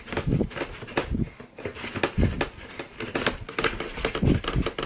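Corrugated cardboard shipping box being handled, its flaps folding and rubbing with irregular thumps and crackly scrapes.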